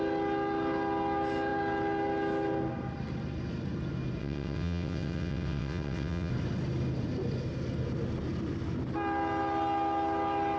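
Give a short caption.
Norfolk Southern diesel freight locomotive sounding its air horn in the grade-crossing pattern, long, long, short, long, over the steady running of its engines.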